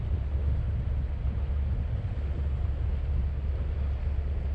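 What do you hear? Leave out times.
Wind buffeting a bow-mounted GoPro's microphone over the steady rush of water along the hull of a moving cruiser, heavy in low rumble.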